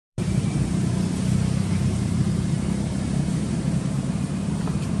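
A brief drop to silence, then a steady low rumble with even background hiss, like a motor running nearby.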